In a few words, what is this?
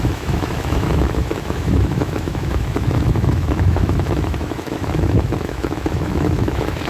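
rain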